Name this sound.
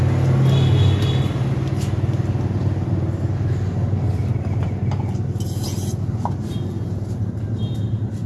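engine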